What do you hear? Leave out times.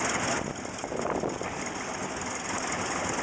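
20 hp Nichols & Shepard steam traction engine running belted to a sawmill: a steady mechanical clatter with hissing.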